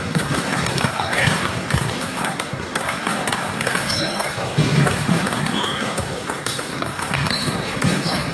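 Table tennis balls clicking and pinging off bats and tables, from several tables in play at once, over a murmur of voices.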